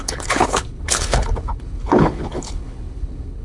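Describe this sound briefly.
2020 Bowman Chrome foil trading-card packs crinkling and clicking as a stack of them is pulled from the hobby box and handled.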